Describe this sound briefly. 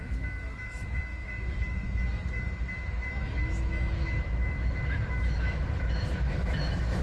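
A consist of several diesel locomotives running light approaches and passes close by with a growing engine rumble.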